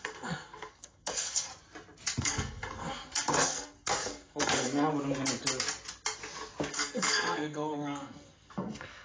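Drywall taping knife clacking and scraping against a hawk loaded with joint compound, a run of sharp irregular clicks and scrapes, as a light coat is worked onto the ceiling.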